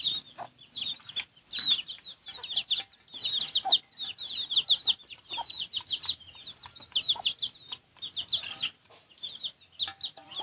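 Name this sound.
chickens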